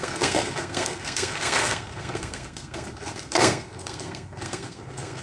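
Plastic packaging wrap crinkling and rustling as it is handled and pulled open, with one sharp knock a little over halfway through.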